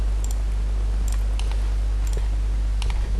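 A few sparse, light clicks from a laptop being operated, over a steady low hum.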